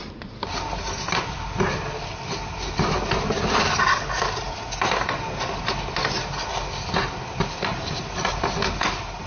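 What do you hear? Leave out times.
Cardboard toilet-roll petals and thread rubbing and scratching as hands pull the thread tight and knot it, with small irregular clicks and rustles.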